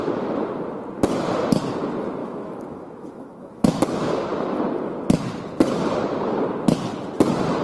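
Aerial fireworks bursting overhead: about eight sharp bangs, several in pairs about half a second apart. Each bang is followed by a long hissing tail that fades.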